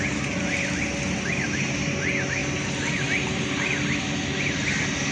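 A bird calling over and over, a short zigzagging chirp that goes up, down and up again about every three-quarters of a second, over a steady low hum.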